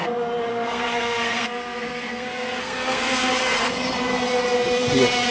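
Racing karts' 125cc two-stroke engines running at speed: a steady high drone, with a rising note as one accelerates near the end.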